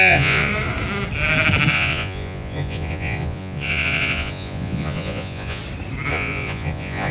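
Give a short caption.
Zwartbles sheep bleating: five calls.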